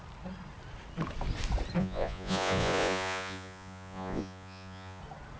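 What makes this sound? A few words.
cast net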